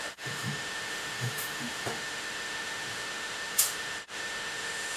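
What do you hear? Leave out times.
Steady hiss with a faint steady hum, like a fan running.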